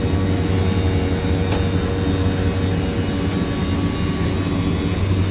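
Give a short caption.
12-volt electric slide-out motor of a travel trailer running steadily as the slide room moves out, a continuous even hum.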